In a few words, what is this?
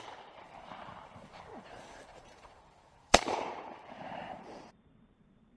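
shotgun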